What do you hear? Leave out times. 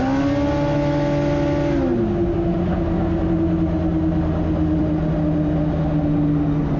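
Turbocharged Polaris RZR Pro R engine running as the machine is driven.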